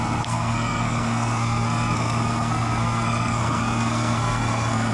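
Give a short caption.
Farm tractor diesel engine running steadily as a front loader works.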